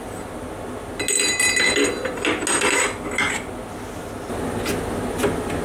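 Steel lathe parts (the arbor workpiece, the Morse taper collet and its drawbar) clinking against each other as they are handled and fitted. A flurry of light metallic clinks with a short ring begins about a second in and lasts about two seconds.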